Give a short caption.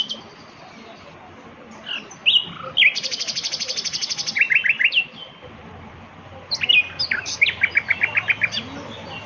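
Songbird singing in separate phrases: quick high whistled notes and fast trills of evenly repeated notes.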